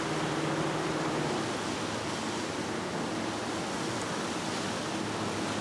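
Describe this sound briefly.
Twin outboard engines of a Crevalle 33 CSF center console running past at speed, a steady low engine drone over the rush of water off the hull and wind on the microphone.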